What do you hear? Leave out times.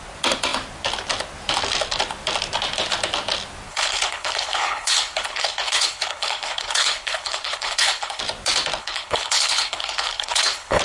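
Typing on a computer keyboard: quick, irregular key clicks with now and then a louder stroke, stopping briefly a couple of times.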